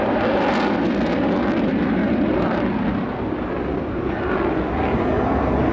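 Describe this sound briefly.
F-15E Strike Eagle's twin turbofan engines at high power in afterburner as the jet climbs away and maneuvers.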